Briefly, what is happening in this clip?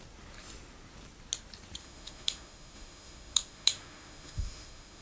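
A pit bull gnawing on a bone-shaped chew toy: irregular sharp clicks and crunches of teeth on the toy.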